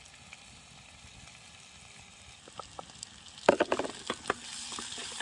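Camping gas stove burner hissing steadily after being relit, with a cluster of clicks and knocks about three and a half seconds in; the hiss grows louder from about four and a half seconds in.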